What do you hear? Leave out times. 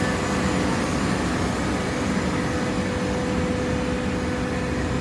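Fully automatic horizontal waste paper baler running: a steady machine hum with a constant whine in it.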